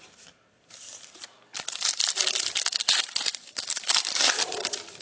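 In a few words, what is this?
foil wrapper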